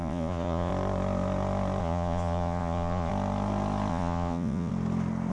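Honda Grom's 125 cc single-cylinder engine running at a steady pitch under way. The engine note shifts slightly about three-quarters of the way through.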